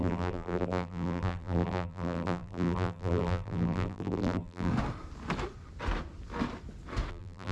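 Footsteps on a snowy path in a steady walking rhythm, about two steps a second.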